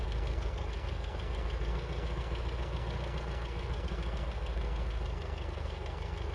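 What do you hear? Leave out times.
MGB's B-series four-cylinder engine idling steadily, fully warm, while its twin SU carburettors are being balanced.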